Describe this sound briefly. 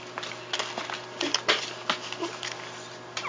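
Jack Russell Terrier puppies play-fighting.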